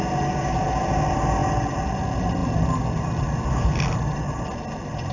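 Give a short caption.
BMW Z3's engine running hard, heard from inside the cabin over a dense road and tyre rumble.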